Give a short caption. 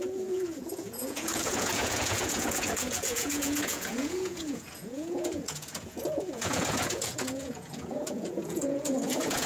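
Domestic pigeons cooing, a run of rising-and-falling coos repeated one after another. Several loud rustling noise bursts break in.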